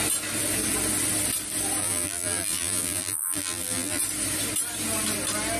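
Food sizzling on a hot teppanyaki flat-top griddle, with irregular sharp clicks and scrapes of a metal spatula on the steel as the chef works a heap of fried rice.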